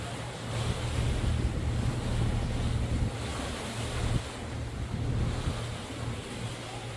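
Wind buffeting the microphone on a moving boat, over the steady drone of the boat's engine and water rushing past the hull.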